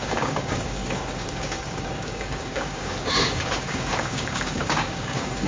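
Low room noise of a quiet press room with a faint steady hum, broken by a few soft brief rustles or clicks, one a little past the middle and another near the end.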